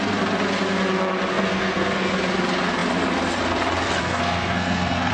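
Small helicopter in flight, its rotor blades chopping quickly and steadily over the hum of its engine.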